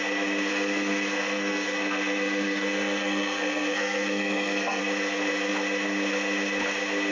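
Hoover Dynamic washing machine's motor humming steadily as the drum turns the laundry over at tumble speed, with faint, irregular light ticks from the drum and load.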